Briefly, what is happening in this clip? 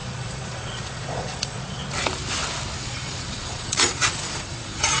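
Cooking utensils knocking and scraping in a pan several times, with a faint sizzle of frying.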